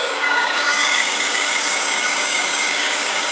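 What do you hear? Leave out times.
American Crafts Zap craft heat tool blowing hot air in a steady whir, heat-setting the ink on a stamped envelope.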